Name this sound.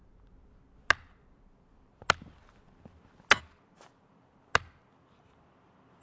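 hatchet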